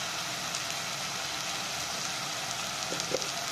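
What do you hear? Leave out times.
Chicken pieces frying in coconut oil in a clay pot: a steady sizzling hiss with a few faint pops.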